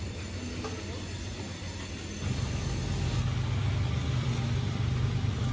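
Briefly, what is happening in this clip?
Freight train of open-top gondola cars rolling past: a steady rumble of wheels on rail.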